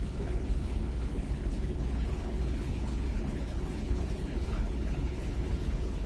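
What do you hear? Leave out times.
Steady splashing of water running into a ship's open-air bath, over a constant low rumble.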